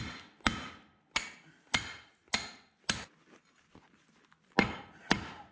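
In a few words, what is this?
hammer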